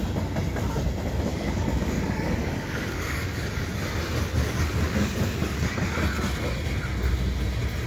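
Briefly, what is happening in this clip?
CN freight train's tank cars rolling past at speed.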